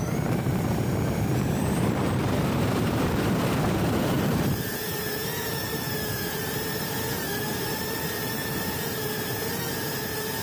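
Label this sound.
drone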